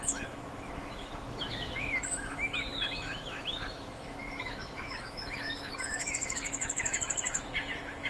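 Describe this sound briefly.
Several wild birds chirping and calling over one another in many short whistled notes and trills.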